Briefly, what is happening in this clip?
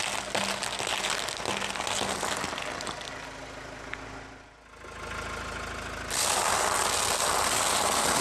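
A car tyre rolling over and crushing objects on concrete in a string of short takes, starting with bell peppers: bursts of sharp cracking and crunching over a car engine idling.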